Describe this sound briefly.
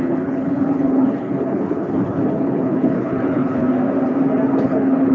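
Tama Toshi Monorail 1000 series train running between stations, heard from inside the car: a steady low hum from the drive with a fainter higher tone over the rumble of the running gear on the guideway beam.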